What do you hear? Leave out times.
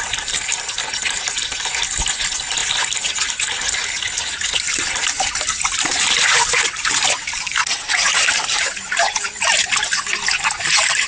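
Water running and splashing, with many irregular small splashes and knocks.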